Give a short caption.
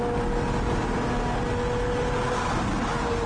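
Ferrari F12berlinetta's V12 with a Novitec aftermarket exhaust, heard from inside the cabin.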